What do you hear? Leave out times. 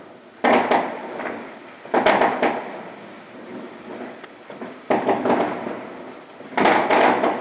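Fireworks going off outside, heard from indoors: a continuous patter of muffled bangs and crackles.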